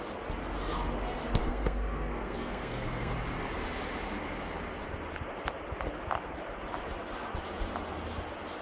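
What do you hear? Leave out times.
A steady rushing noise on a handheld phone's microphone, with irregular low bumps and a few light clicks of handling as the camera is moved about.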